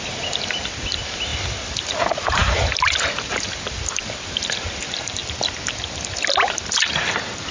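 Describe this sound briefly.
Water dripping and splashing into a pond from a wet hand holding a goldfish, in a few scattered bursts of drips and small splashes.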